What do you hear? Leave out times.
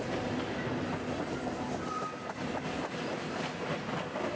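Freight train of covered hopper cars rolling past at close range: steady rumble of steel wheels on the rails with repeated clicking as the wheel sets pass, over a steady low hum.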